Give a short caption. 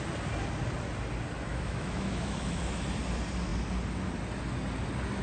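City street traffic: cars and small trucks driving past, a continuous rumble of engines and tyres that swells and fades as vehicles go by.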